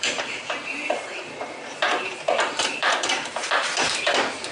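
Screwdriver driving a screw into the plastic side panel of a window air conditioner: a single click, then a quick irregular run of ticks and scrapes from about two seconds in.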